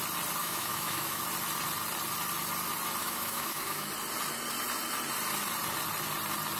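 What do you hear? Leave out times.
Philips countertop blender running, crushing ice with red syrup and milk into a smooth slush.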